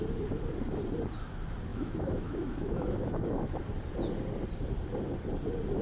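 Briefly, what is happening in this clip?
Wind rushing and buffeting over the microphone of a camera mounted on a moving vehicle, over the low running noise of the vehicle on the road.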